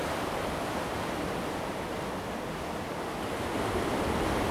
齒草橋休憩區, Taitung County - the waves and Traffic Sound
Sound of the waves, Traffic Sound
Zoom H2n MS+XY